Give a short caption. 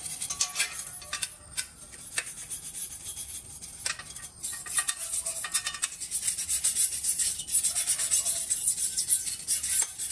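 Hand brush scrubbing a wet bicycle frame in rapid back-and-forth strokes, a continuous scratchy rasp.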